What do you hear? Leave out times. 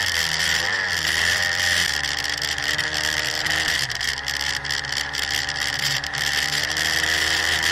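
Jet ski engine running hard, its pitch rising and falling again and again as the throttle is worked, over a steady hiss of spray and wind.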